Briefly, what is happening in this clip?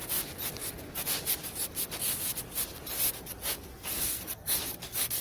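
Rubbing and scraping handling noise on a phone's microphone as it is carried by hand, irregular and continuous over a steady low rumble.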